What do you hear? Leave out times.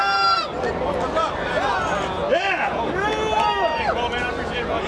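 A crowd of people talking and calling out over one another, several voices at once, over steady low street noise.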